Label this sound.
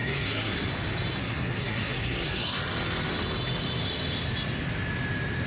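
traffic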